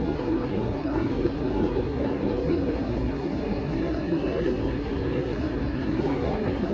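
JR Joban Line electric commuter train running: a steady rumble of wheels and car body with faint wavering motor tones above it.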